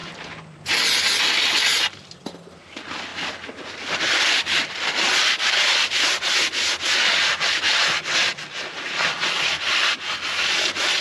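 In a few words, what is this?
rubbing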